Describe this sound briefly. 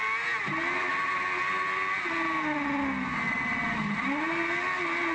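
Motorcycle-engined car cross buggy running flat out, heard from inside its cockpit.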